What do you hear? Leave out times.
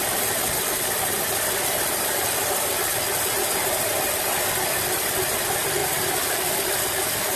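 Large horizontal band sawmill running and cutting lengthwise through a big log. The blade and its electric drive make a steady, hissing mechanical whir.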